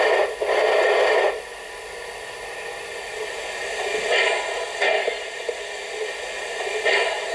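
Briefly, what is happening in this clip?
Sound module of a KISS large-scale model of the Harz Br 99.23 steam locomotive playing recorded steam hissing through its small loudspeaker.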